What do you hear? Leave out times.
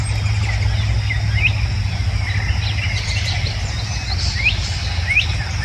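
Birdsong.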